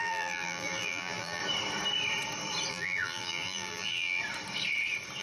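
Bird-like chirps and short whistled calls that glide up and down in pitch, over a steady background of several held tones.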